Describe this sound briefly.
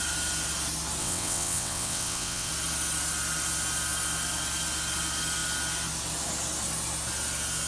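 Carpet cleaning extraction wand spraying and vacuuming a carpet: a steady hiss and suction roar over a machine hum.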